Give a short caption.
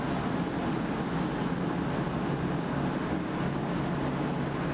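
Jet engines of a Boeing 787-8 running at taxi power.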